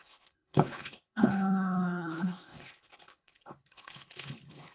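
A woman's wordless vocal sound, held for about a second and falling slightly in pitch, amid light rustling and tapping of a boxed embossing folder in its plastic packaging being handled; a sharp tap comes just before the vocal sound.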